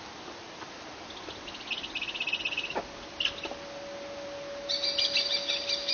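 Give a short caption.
Common kestrel giving two bouts of rapid, high chattering alarm calls.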